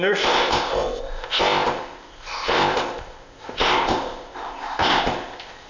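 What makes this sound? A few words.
medicine ball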